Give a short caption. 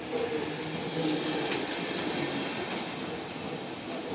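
Deutsche Bahn Intercity passenger coaches rolling past along a platform: steady wheel-on-rail rumble, with a squeal from the wheels coming and going and a few light clicks over rail joints.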